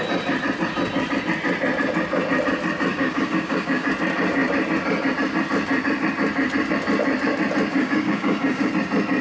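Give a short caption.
Lionel O gauge Polar Express model train running on the layout track, with the steam locomotive's sound system chuffing in a fast, even rhythm.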